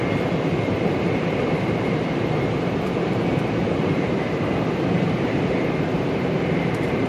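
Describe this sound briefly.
Steady running noise heard inside the upper deck of an E4 Series Max double-decker Shinkansen travelling at speed: an even rumble and rush of the train, with a faint high tone held above it.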